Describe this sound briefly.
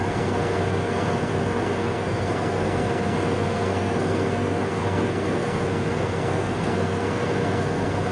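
John Deere 7800 tractor's six-cylinder turbo-diesel engine running at a steady speed, heard from inside the cab: a constant drone with an unchanging pitch.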